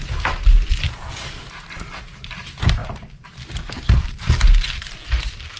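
Vinyl plank flooring being laid by hand: irregular thumps and knocks as planks are set down and pressed onto foil bubble underlayment, with some rustling in between.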